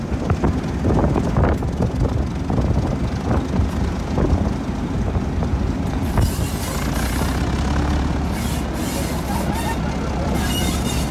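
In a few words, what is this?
diesel locomotive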